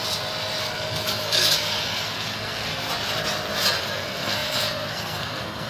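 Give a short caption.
Brush cutter's small engine running steadily while cutting grass, with a couple of brief louder swishes as the cutting head sweeps through the grass.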